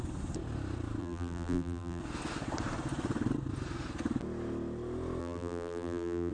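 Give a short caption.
Single-cylinder 150cc motorcycle engine running steadily under load, with a few knocks and scrapes.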